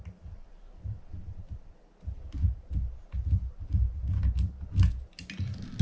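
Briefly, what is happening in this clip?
Hands working on a Penn Senator 112H conventional fishing reel as its handle is taken off: scattered small metal clicks and taps from the handle nut, retainer and screwdriver, over dull bumps of the reel being handled on the mat.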